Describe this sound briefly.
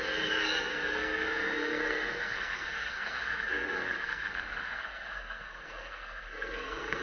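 Go-kart driven hard around a tight indoor track.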